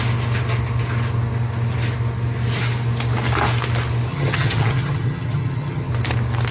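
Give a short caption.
Scattered light clicks, knocks and plastic-packet handling of kitchen food preparation.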